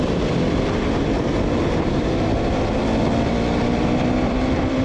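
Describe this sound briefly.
Motorcycle engine running under way, heard from the rider's seat with wind rushing over the microphone.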